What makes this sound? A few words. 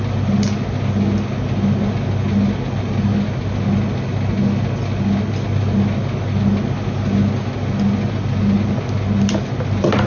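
machine hum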